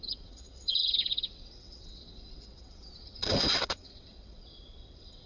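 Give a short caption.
Small birds chirping.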